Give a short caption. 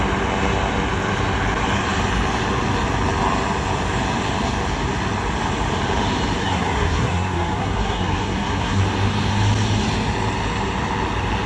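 Steady highway traffic.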